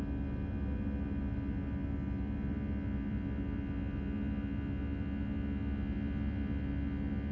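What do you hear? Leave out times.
Jet airliner's engines at takeoff power, heard from inside the cabin during the climb just after liftoff: a loud, steady rushing drone with a deep rumble under it and several steady high tones on top.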